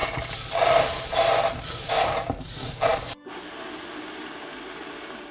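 Roasted pearled barley grains poured from a metal bowl into a clear plastic Vitamix blender pitcher, a rushing patter of grains in several surges. It cuts off about three and a half seconds in, leaving a quieter steady hiss.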